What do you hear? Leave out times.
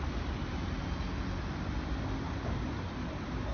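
Street traffic as a Class 399 Citylink electric tram-train moves slowly along street-running track beside the road: a steady low rumble of vehicles.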